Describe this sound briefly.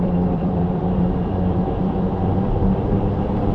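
A vehicle's engine running steadily while it drives along, a constant low drone over the rumble of the ride.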